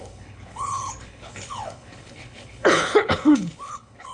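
Puppies whining and yipping as they play: a few short high whines early, then a loud yelp about three seconds in, followed by more short whimpers.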